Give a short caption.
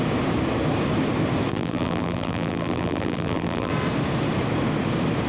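Passenger train hauled by an HXD3D electric locomotive running past, a steady rumble of wheels on the rails.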